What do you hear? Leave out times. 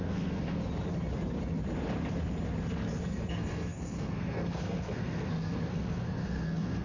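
Diesel engine of a Mercedes-Benz bus with an Ayco Zafiro body, running steadily. Its low note rises and falls slightly a few times.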